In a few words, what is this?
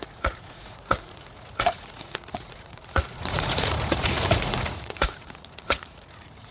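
batoning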